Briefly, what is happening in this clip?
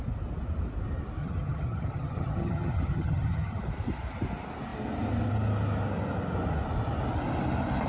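Road traffic beside the street.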